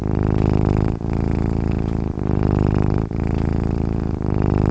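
A cat purring steadily, a low pulsing rumble with a short break about every second as it breathes.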